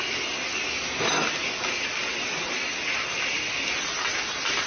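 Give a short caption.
Aerosol spray-paint can hissing steadily as paint is sprayed.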